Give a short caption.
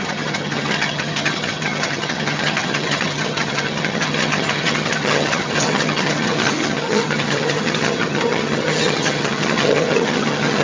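Freight train cars (tank cars, gondolas and boxcars) rolling steadily past at close range: a continuous rumble of steel wheels on rail with clickety-clack over the rail joints.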